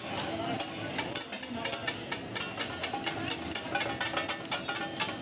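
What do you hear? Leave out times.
Katakat being made: steel spatulas chop and clatter on a large flat griddle over the sizzle of frying offal.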